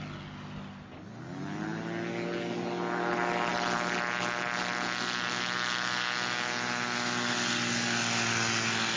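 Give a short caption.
Citroen C1's 1.0-litre three-cylinder petrol engine under hard acceleration, revs climbing steadily.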